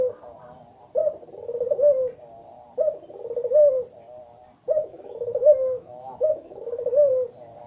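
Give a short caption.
A ringneck (Barbary) dove giving its courtship cooing.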